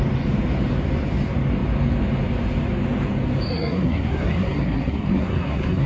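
Hyundai WBST 2 passenger elevator travelling upward at speed, heard from inside the car: a steady low rumble and hum of the ride.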